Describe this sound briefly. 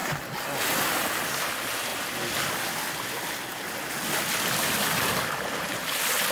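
Water rushing and splashing past the hull of a moving boat, with wind buffeting the microphone.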